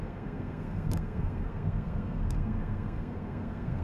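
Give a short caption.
Car driving through city traffic: a steady low rumble of engine and road noise, with a few brief faint clicks.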